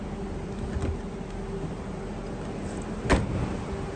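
Boot lid of a Lexus IS250 shut about three seconds in: a single loud thud over a steady hum. A fainter knock comes about a second in.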